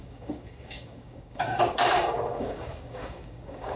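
Cardboard box and its plastic wrapping being handled and opened by hand: a few short scrapes and knocks, the sharpest about halfway through.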